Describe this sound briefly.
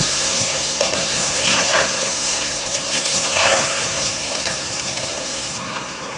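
Chicken pieces sizzling as they fry in hot oil in a clay handi pot, with a spatula stirring and scraping now and then.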